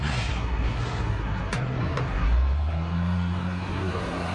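Low, steady rumble of street traffic, with a deeper engine hum settling in about two and a half seconds in.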